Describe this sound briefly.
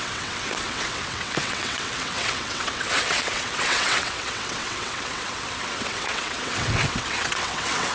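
Footsteps crunching and crackling through dry leaf litter and twigs, at an irregular pace, over a steady hiss.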